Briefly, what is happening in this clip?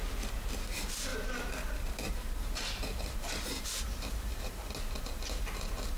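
Small hand chisel cutting into a wooden printing block: a scatter of short, irregular clicks and scrapes as the blade bites and is pushed through the wood, over a steady low hum.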